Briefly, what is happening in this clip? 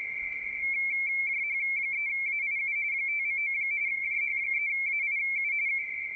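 RTTY (radio-teletype) signal from an Icom IC-7600 transceiver.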